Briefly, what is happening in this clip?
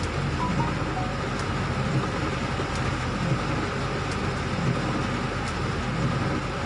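Car cabin noise while driving on a rain-soaked, flooded road: a steady hiss of tyres on water and rain, over the engine's low drone.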